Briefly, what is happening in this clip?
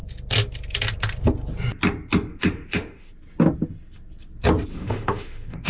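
Hammer driving a cat's paw nail puller in under the nails that hold a plywood bulkhead panel to a deck beam.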